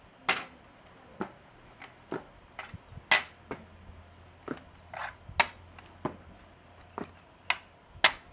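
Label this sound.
walking stick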